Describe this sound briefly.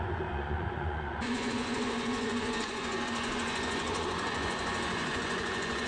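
KitchenAid Artisan stand mixer running steadily with a motor whine as it mashes cooked potatoes.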